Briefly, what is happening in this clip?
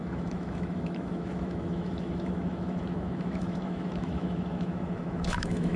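Water lapping against a kayak hull on open water, over a steady low hum.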